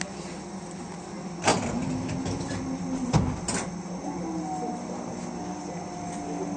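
Üstra Stadtbahn light-rail train standing at an underground platform with its doors open, its equipment humming in steady tones. Two sharp knocks come about one and a half and three seconds in.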